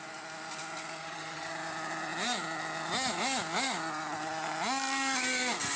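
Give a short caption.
Nitro engine of an Ofna RC truck revving in short blips, each a quick rise and fall in pitch.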